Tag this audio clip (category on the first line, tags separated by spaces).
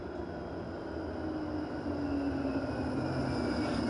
Sound effects > Vehicles
Tram Transportation Vehicle